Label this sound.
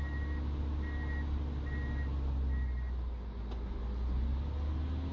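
heavy machinery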